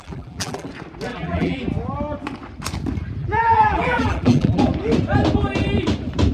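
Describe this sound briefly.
Ball hockey game play on a plastic-tile court: sharp clacks of sticks and ball and quick footfalls on the tiles.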